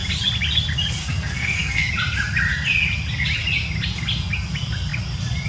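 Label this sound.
animal calls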